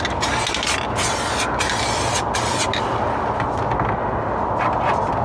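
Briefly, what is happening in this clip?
Aerosol spray paint cans hissing in many short bursts.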